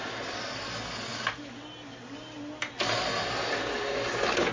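Pioneer CLD-V2600 laser disc player's loading motor running with a faint whir, easing off in the middle and picking up again, with a few mechanical clicks. It keeps running because it cannot clamp the disc: its glazed loading belt is slipping.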